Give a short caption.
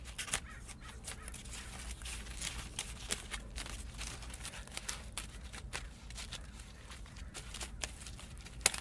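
Dry cattail leaf strips rustling and crackling as they are woven by hand over and under one another, with many irregular sharp clicks, over a steady low hum.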